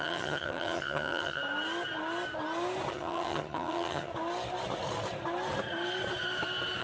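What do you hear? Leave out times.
A car doing a burnout: the tyres spin with a steady high squeal while the engine is revved over and over.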